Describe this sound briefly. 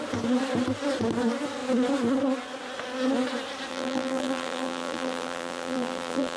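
Swarming honeybees buzzing close around the microphone, a low buzz that swells and fades as bees pass near. Scattered knocks and clatter come from wooden hive boxes being handled and shifted.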